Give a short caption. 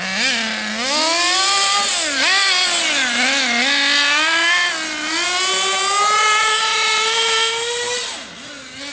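An HPI Trophy 3.5 RC buggy's small two-stroke nitro engine revving hard and backing off again and again as it laps, its pitch climbing and dropping.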